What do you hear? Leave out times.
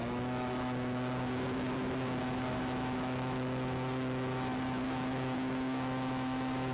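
Model aeroplane's motor and propeller running steadily, heard close up from the wing, over wind noise.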